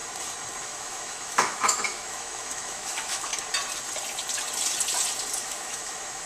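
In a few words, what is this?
stand mixer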